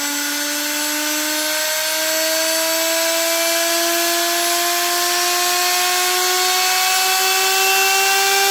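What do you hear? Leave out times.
Brushless spindle motor of an opened hard drive spinning its platter, overvolted by an external ESC: a whine that climbs steadily in pitch and grows slowly louder as the motor speeds up far past its rated speed.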